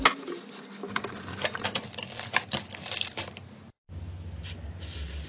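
Hands squeezing and kneading foamy slime, making a quick run of small sticky crackles and pops. After a brief break about four seconds in, fainter soft stretching and tearing sounds as cotton-textured slime is peeled up.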